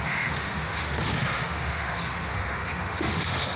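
Birds calling over a steady low rumble of wind on the microphone as a storm comes on, with a quick run of high chirps about three seconds in.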